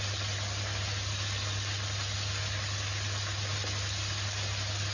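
Diced chicken breast frying in olive oil in a wok over medium-high heat: a steady sizzle, with a constant low hum underneath.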